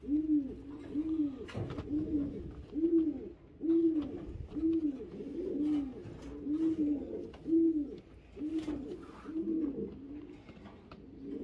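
Gaditano pouter pigeon cooing to its mate in a steady run of more than a dozen low coos, each note rising and falling, about one every three-quarters of a second.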